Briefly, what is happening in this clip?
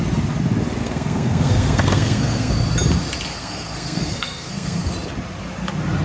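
Steady low rumble of street traffic, with a few faint metallic clinks of clutch-disc parts being handled on the stone floor.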